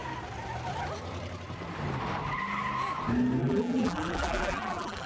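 A van's engine running hard with its tyres skidding, loud, getting louder around the middle.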